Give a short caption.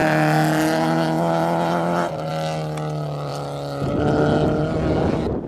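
Rally cars on a gravel stage passing one after another, each engine revving hard with its pitch rising and dropping at gear changes.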